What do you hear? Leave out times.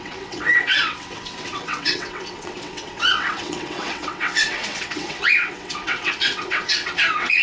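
Pet parrots calling: a running string of short, sharp chirps and squawks.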